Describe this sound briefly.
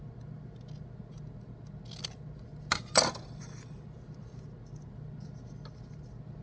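Scissors snipping through coloured paper in short, scattered cuts, a few snips at a time.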